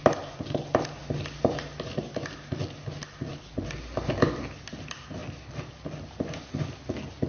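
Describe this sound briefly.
Robertson screwdriver turning the mounting screws of a duplex receptacle into a metal electrical box.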